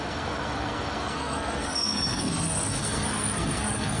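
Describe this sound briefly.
Mack LEU garbage truck with a Bridgeport Ranger automated side-loader arm working.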